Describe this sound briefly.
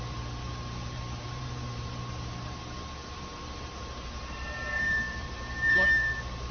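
Steady hiss and a constant hum from an old videotape recording.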